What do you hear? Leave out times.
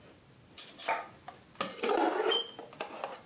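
A red plastic cup knocking against a glass bowl as hot water is scooped up. There are a few separate clatters.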